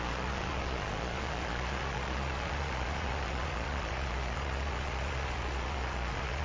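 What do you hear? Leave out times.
Cessna 172B's piston engine and propeller droning steadily, heard inside the cabin on approach with 20 degrees of flaps set.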